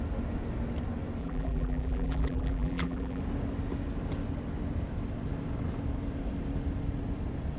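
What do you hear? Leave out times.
A 40-horsepower outboard motor runs steadily at speed over the rush of the boat's wake.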